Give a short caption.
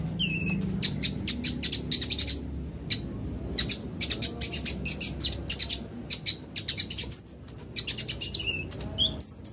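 Male kolibri ninja sunbird singing: rapid runs of thin, high chirps and trills in bursts, with short pauses between them.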